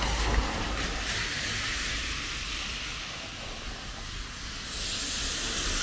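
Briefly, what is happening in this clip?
Cars on a rain-wet road, their tyres hissing through standing water.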